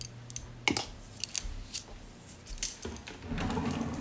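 Light clicks and taps of a plastic measuring scoop against a mixing bowl and powder tub as powder is tipped in, followed by a louder handling noise in the last second.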